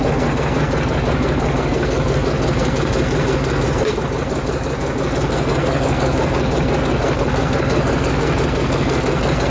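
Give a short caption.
Tractor diesel engine idling steadily.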